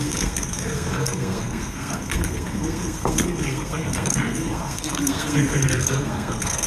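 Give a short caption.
Poker chips clicking in short, scattered bursts as a player handles his chip stack, over a faint murmur of voices.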